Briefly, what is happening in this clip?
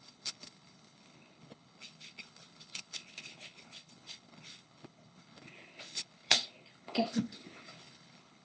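Hands rubbing palm against palm, working a squirt of pink hand product in, in two spells of quick strokes.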